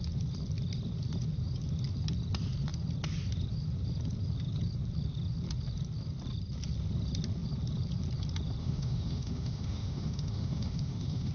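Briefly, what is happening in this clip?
Steady crackling: a constant scatter of small clicks and pops over a low rumble.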